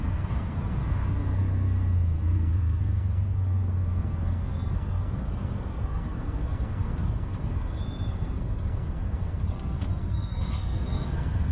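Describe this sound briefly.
Street traffic: motor vehicle engines running.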